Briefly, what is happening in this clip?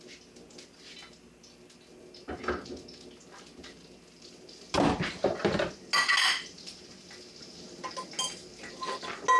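Kitchenware being handled at a gas stove.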